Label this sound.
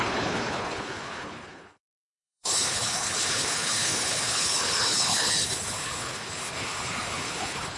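factory machinery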